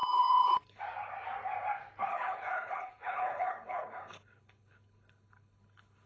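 A loud, steady test-tone beep of the kind that goes with TV colour bars, lasting about a second. It is followed by three rough, noisy bursts of about a second each that stop a little before four and a half seconds in.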